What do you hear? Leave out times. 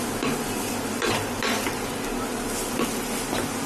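A utensil clacking and scraping against a nonstick pan as noodles are tossed and stirred.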